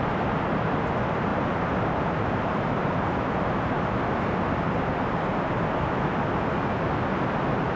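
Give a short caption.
Heavy rain falling steadily: an even, unbroken rushing noise that stays at the same level throughout.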